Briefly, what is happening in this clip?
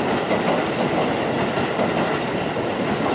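Toei Asakusa Line 5500-series electric train pulling out: its motor inverter whine rises steadily in pitch as it accelerates.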